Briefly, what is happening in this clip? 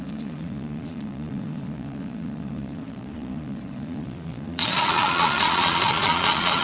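Battery-powered grease gun motor whirring in bursts, pumping grease into a grease fitting on the aerator's spoon shaft.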